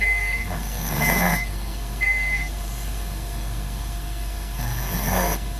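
Domestic cat with a congested nose breathing with a snore-like rasp: two noisy breaths about four seconds apart, with three brief thin, high whistles in the first half. These are the sniffles of a cat with a cold.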